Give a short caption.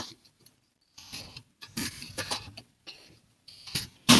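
Computer keyboard being typed on in short, irregular runs of key clicks, with pauses between.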